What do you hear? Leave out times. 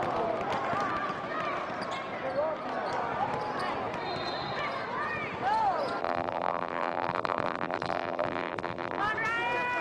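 Indoor basketball game: a basketball being dribbled on the court amid shouting and calling voices of players and spectators, with a few brief high-pitched squeaks.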